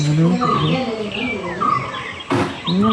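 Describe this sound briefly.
Birds chirping repeatedly in the background.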